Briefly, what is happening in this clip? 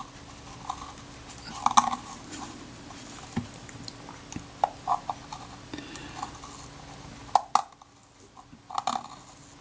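Scalpel blade scraping and clicking against the metal back of a Kodak Retina IIa camera as it is worked under the leather covering to lift it, in short irregular scratches with a couple of brief pauses.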